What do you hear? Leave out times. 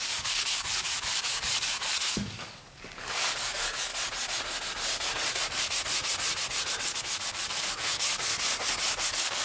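Sanding sponge rubbed by hand back and forth over a white-primed, black-glazed oak cabinet door: a dry, scratchy sanding sound in long runs with a few short pauses. The sanding takes the surface whiter while the black glaze stays dark in the open oak grain.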